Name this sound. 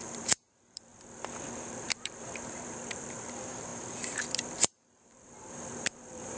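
revolver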